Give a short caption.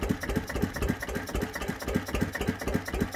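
McDonald Type C single-cylinder diesel stationary engine running steadily on its first run, with a regular, even firing beat.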